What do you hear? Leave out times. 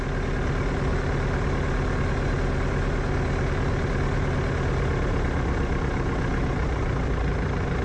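Piper Super Cub's piston engine and propeller running steadily, heard from inside the cockpit.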